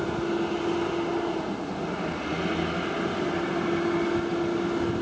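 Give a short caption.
Ford quad-axle dump truck with a pup trailer approaching and driving past, its diesel engine running steadily and growing louder as it nears.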